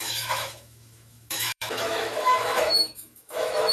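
A steel perforated ladle stirring and scraping rice around a wok in three spells: briefly near the start, a longer one through the middle, and again near the end, with a few short metallic squeaks and clinks.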